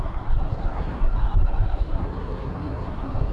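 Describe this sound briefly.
Outdoor nature ambience.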